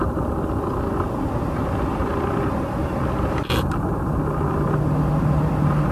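Airbus A321-211's CFM56 turbofan engines running at low power as the airliner taxis after landing: a steady low rumble, with a low hum coming in about halfway and a brief tick just before.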